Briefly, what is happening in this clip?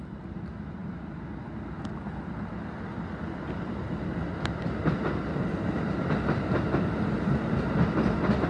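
Kawasaki R160B subway train with Siemens propulsion passing close: wheels clatter over the rail joints in a quick steady beat, over a steady motor hum.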